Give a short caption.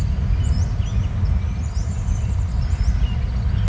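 Wind buffeting an outdoor microphone, a gusting low rumble that rises and falls.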